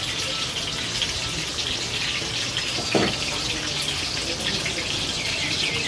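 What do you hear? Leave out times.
Besan-battered tomato pakoras deep-frying in hot oil in a kadhai: a steady crackling sizzle, the 'chhan chhan' that comes from the water the tomatoes release as they cook.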